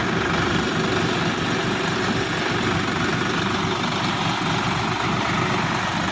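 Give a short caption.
Sonalika tractor's diesel engine running steadily.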